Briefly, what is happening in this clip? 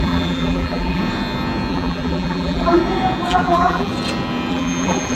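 Electric hair clipper buzzing steadily and quietly as it trims short hair up the back of a man's head and nape.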